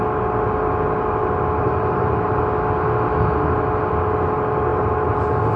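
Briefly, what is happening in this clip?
Steady machine hum: several even tones over a low rumble, with a few faint clicks now and then.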